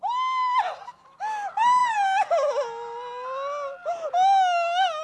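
A woman's high-pitched wailing and moaning: a run of long, drawn-out wails that bend up and down in pitch, as if in pain.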